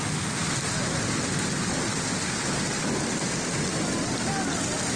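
Heavy rain pouring onto wet pavement: a steady, dense hiss with a low rumble underneath.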